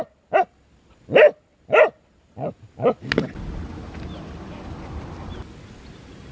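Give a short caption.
Dog barking at a small crocodile: one long drawn-out bark that falls in pitch.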